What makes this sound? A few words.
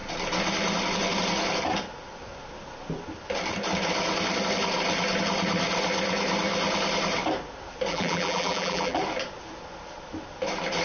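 sewing machine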